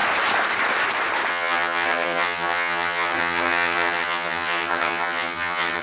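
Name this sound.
applause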